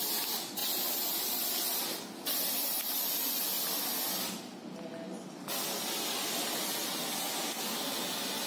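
A pressure-washer spray gun jetting onto a foam-covered motorcycle, a loud steady hiss. It cuts out briefly a few times, longest for about a second near the middle, as the trigger is let go.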